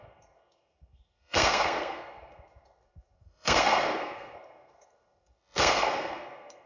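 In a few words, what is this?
pistol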